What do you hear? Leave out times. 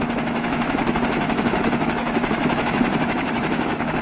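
Steady hiss with a constant low hum, no speech and no distinct events.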